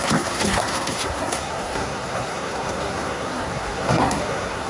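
River water flowing over rocks, a steady rushing hiss, with a few light knocks early and a louder clunk about four seconds in as a plastic crate is set down in a metal trailer.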